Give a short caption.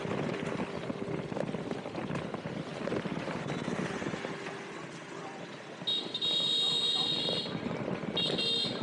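Riding noise on a moving motorbike: steady engine running with wind and road noise.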